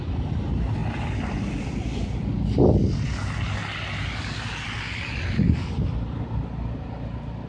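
An SUV driving past through slush on a snowy street, its tyre hiss swelling and fading over a few seconds, over a steady low rumble. A brief bump about two and a half seconds in is the loudest moment.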